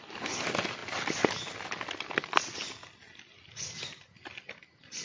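Dry leaf litter crackling and a serrated knife scraping soil as a mushroom is dug out and the dirt scraped off its stem base, with scattered sharp clicks. It goes quieter after about three seconds, leaving only occasional ticks.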